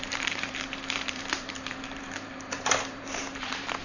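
Plastic bag of wheat groats crinkling and clicking as it is handled, opened and tipped toward the pot, over a steady low hum.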